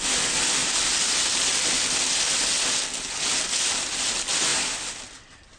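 Plastic bag rustling and crinkling as items are rummaged out of it, in several louder swells, dying down near the end.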